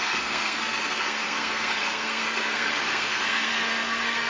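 Countertop blender motor running steadily at a constant level with a steady hum, blending a dry jar of crushed snack chips and gummies with only a little liquid. The mix is too dry to blend properly and needs more liquid.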